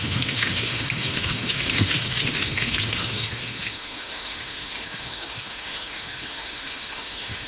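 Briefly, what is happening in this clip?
A small waterfall trickling and splashing down wet, layered rock ledges, as a steady watery rush.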